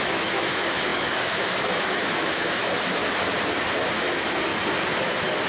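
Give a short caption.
Steady rolling rumble of O-gauge three-rail model freight trains running on the track close by, their wheels and cars rattling along the rails.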